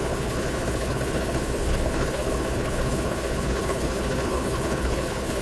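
Steady low mechanical hum with several fixed tones, unchanging.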